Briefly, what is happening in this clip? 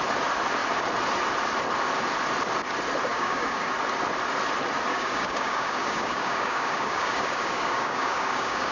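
Steady tyre and road noise heard inside a car cruising at freeway speed on a concrete highway.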